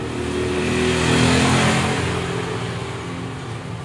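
A motor vehicle driving past, its engine sound swelling to a peak near the middle and then fading away.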